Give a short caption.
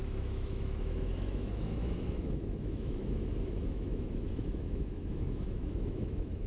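BMW F 700 GS motorcycle's parallel-twin engine running at low town speed under steady wind rumble on the microphone, with a faint engine tone rising now and then as the throttle is worked.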